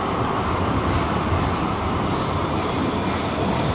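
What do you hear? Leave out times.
Tram passing close by on street track.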